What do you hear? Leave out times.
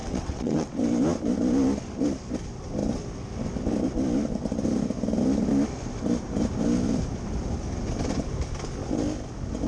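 Off-road dirt bike engine revving up and falling off again and again as the throttle is worked, heard from the rider's helmet, with frequent knocks and rattles from the bike over rough ground.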